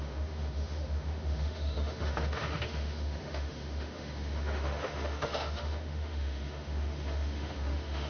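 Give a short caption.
Heavy diesel excavator engines running steadily under load while a sunk Sany SY135F excavator is worked out of a muddy ditch, with a deep steady hum.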